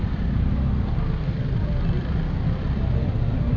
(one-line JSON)
{"title": "Datong St., Shalu Dist., Taichung City - Very noisy market", "date": "2017-01-19 09:58:00", "description": "Traditional markets, Very noisy market, Street vendors selling voice, A lot of motorcycle sounds", "latitude": "24.24", "longitude": "120.56", "altitude": "15", "timezone": "GMT+1"}